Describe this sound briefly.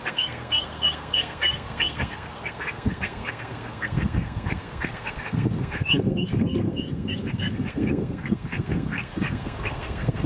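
Ducks quacking and calling, with three runs of quick, high, upward-flicking calls among the lower quacks.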